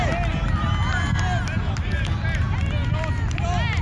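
Players and onlookers shouting and calling out on a soccer field, the voices distant and unintelligible, over a steady low rumble of wind on the microphone. A single sharp thump sounds about a second in.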